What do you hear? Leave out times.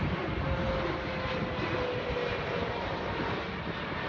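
Boeing 777-300ER's twin GE90 turbofan engines on landing approach, a steady jet roar as the airliner passes low overhead with gear down. Whining tones in it fall in pitch as it goes by.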